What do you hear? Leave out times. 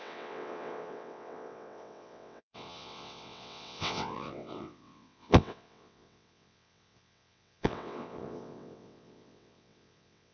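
Homemade 2.5-inch (63 mm) aerial star shells being fired.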